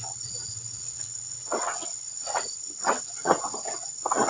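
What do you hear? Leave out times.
Steady high-pitched insect drone, with many short knocks and thuds as oil palm fruit bunches are thrown onto a truck's load.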